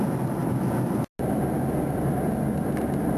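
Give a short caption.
Steady cabin noise of a jet airliner in flight: engines and air rushing past the fuselage, heard from a window seat.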